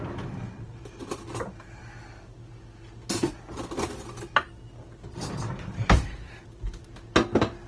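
Dishes and utensils being handled on a kitchen counter: a string of clinks and knocks, with the sharpest about three, six and seven seconds in.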